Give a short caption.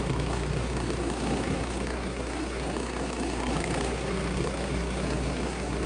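Sawmill engine running steadily.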